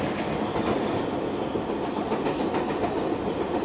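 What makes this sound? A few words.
subway train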